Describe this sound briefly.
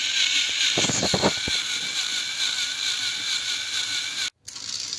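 Small electric motors and plastic gears of battery-powered toy trains whirring steadily, with a rattling, clicking gear noise, as the engines push against each other on plastic track.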